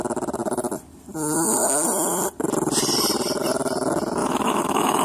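Small dog growling: a steady rattling growl, a short break about a second in, then a wavering growl that bends up and down in pitch, another brief break, and the steady growl again.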